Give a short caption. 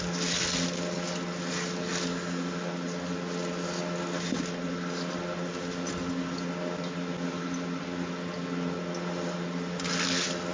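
A steady, low hum with several pitched tones runs under handling noises from an oil-burner fuel filter being taken apart.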